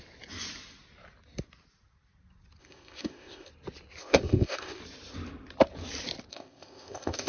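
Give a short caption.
Binders and photo albums being handled: plastic page sleeves rustling and crinkling, with scattered knocks and clicks as binders are shifted.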